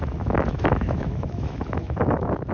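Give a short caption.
Wind buffeting the microphone in irregular gusts, over the low rumble of a boat moving on open water.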